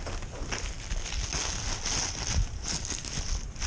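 Plastic bubble wrap crinkling and crackling as it is handled and unwrapped from around a dagger, an irregular run of rustles and sharp little crackles, the sharpest about one and a half seconds in.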